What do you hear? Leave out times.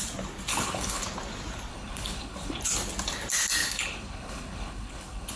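Spanner crab shell cracking and clicking as it is broken apart and picked at by hand.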